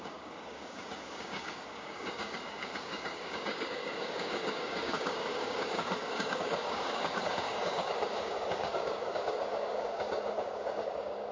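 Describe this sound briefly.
Diesel train running along the line, its wheels clicking over rail joints.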